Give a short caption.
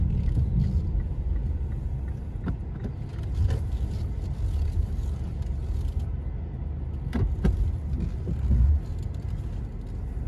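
A steady low rumble of engine and tyres inside a car's cabin while driving slowly.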